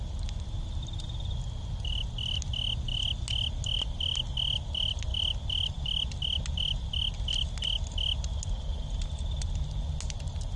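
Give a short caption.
Campfire embers crackling.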